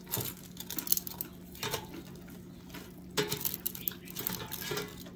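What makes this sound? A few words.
crispy pork skin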